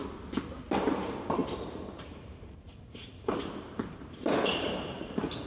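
Tennis balls struck by rackets and bouncing on an indoor hard court during a doubles rally: a string of sharp pops at irregular intervals, the loudest about halfway through, each echoing in the large hall.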